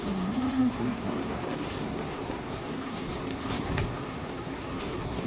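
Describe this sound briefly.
Squash simmering in coconut milk in a frying pan, a steady bubbling hiss.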